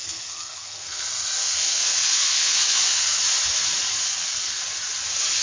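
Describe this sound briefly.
Water added a little at a time to semolina and gram flour roasted in ghee, sizzling and hissing hard as it hits the hot pan.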